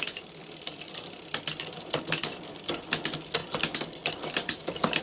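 Bicycle drivetrain with a SRAM Eagle rear derailleur ticking as it is run on the workstand: sharp, uneven clicks, sparse at first and quickening to several a second about one and a half seconds in.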